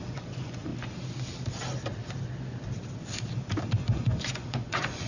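A folded paper passport being stamped and handled on a wooden table: a few light taps and paper rustles, most of them about three and a half to four and a half seconds in, over a steady low room hum.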